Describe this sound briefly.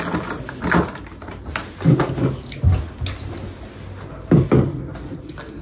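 Irregular light taps and knocks of markers and paper handled on a tabletop.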